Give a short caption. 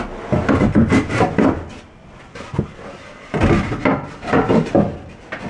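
Pieces of GoBoard foam backer board being handled and fitted together, with irregular knocks and scraping rubs.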